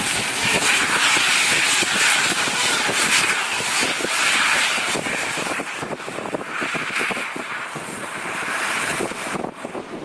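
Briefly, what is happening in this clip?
A John Deere tractor and the McHale round baler-wrapper it pulls, running as they bale and wrap silage: a dense mechanical noise.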